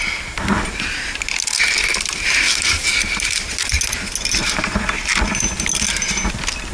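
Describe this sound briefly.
Metal trad-climbing gear, carabiners and cams on a harness, jangling and clinking in bouts as a climber jams up a granite crack, with scuffs on the rock.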